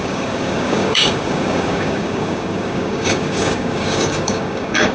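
Balsa-wood model parts handled and pressed together: faint rubbing and scraping as a stringer is worked into the tail section, with a sharp click about a second in and another near the end.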